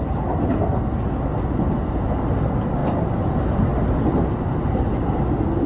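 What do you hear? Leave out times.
Kintetsu Kyoto Line electric train running at speed, heard from inside the front cab: a steady rumble of wheels on rail.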